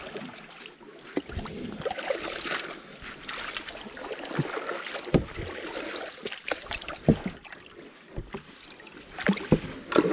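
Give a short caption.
Paddles working the water beside a small river boat, with splashing swells and scattered sharp knocks of wood against the hull.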